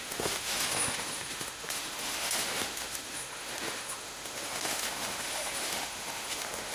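Leaves and branches rustling, with twigs crackling, as someone pushes through thick undergrowth on foot; the noises come irregularly.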